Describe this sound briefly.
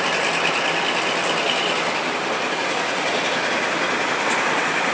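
Passenger train hauled by the Class 52 diesel-hydraulic locomotive D1010 running along the line, heard from an open carriage window: a steady rush of running noise.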